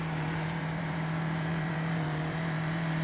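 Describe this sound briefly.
Truck engine held at steady high revs as the truck, stuck on ice, fails to climb the snowy hill.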